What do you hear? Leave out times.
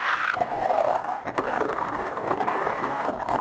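Hot Wheels Sizzlers cars running on a plastic track: small electric motors whirring and plastic wheels rattling and scraping along the track, with many small clicks.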